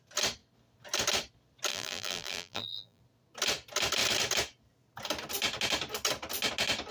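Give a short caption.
Electric typewriter being typed on.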